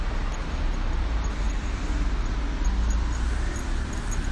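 Steady low rumble with rustling handling noise from a phone microphone being carried.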